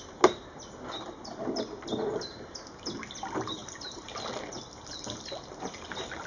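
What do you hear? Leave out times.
Water sloshing and dripping as wet plywood sheets are lifted out of a shallow soaking bath.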